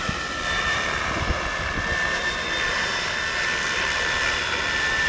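Radio-controlled scale Apache helicopter in flight: a steady high whine from its power unit and rotors that sets in about a second in and grows a little louder. Gusty wind rumbles on the microphone underneath.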